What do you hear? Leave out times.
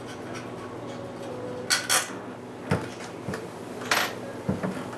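Small metallic clinks and taps of a screwdriver and screws against the metal base of a ceiling light fixture being unscrewed and taken down.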